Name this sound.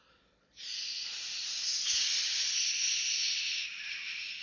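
hiss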